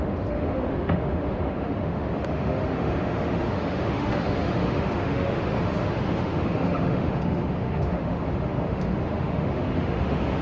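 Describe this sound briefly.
Steady rumble of a BNSF freight train rolling past at a distance, with no horn.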